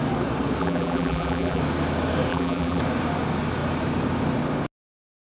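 Large truck engine idling steadily, with a low hum under outdoor noise. It cuts off suddenly about four and a half seconds in.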